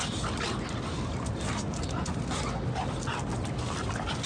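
Two young pit bulls play-fighting: panting and brief high whines amid scuffling, with one sharp, loud noise near the end.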